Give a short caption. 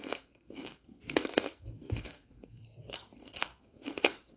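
Close-miked biting and chewing of a hard lump of charcoal.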